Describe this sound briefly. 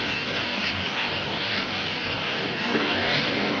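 Steady hissing whir of a 1960s Honeywell H200 computer room, its cooling fans and tape drives running.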